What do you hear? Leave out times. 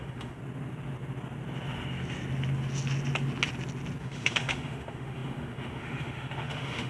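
Gloved hands rummaging through damp compost in an aluminium foil pan.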